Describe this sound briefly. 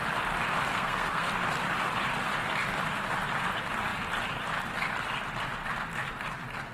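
A large assembly of delegates applauding, greeting the adoption of a resolution. The applause starts strong and slowly fades away over the whole stretch.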